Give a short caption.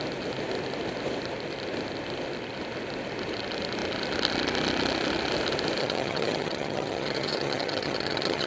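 Wind rushing over a motorcycle-mounted camera at road speed, with the Buell 1125R's V-twin engine running underneath.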